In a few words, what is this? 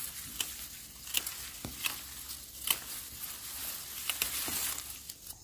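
rustling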